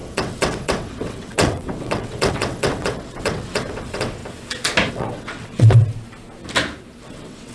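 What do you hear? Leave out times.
Irregular light clicks and taps.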